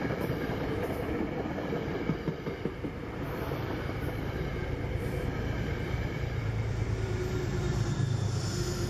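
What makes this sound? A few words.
train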